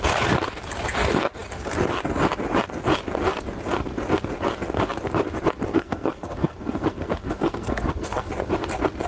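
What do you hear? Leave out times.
Close-miked crunching and chewing of crisp, flaky frozen tartary-buckwheat ice, a dense run of crackly bites, with scraping as pieces are broken off in the bowl.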